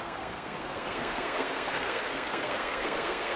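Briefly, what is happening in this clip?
A shallow stream running over stones, with a steady rush of water.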